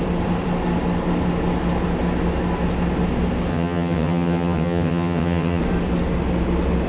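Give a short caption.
A steady, loud machine hum with a low pitched drone, unchanging throughout. Faint light clicks now and then from a metal fork working spaghetti in a paperboard tray.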